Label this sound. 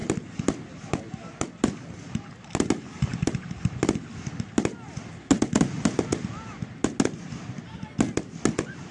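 fireworks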